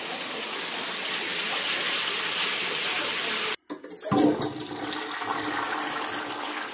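A steady rush of water, cut off by a brief silence about three and a half seconds in; then a toilet flushing, water swirling down the bowl.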